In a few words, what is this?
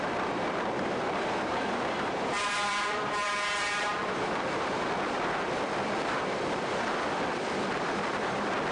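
train horn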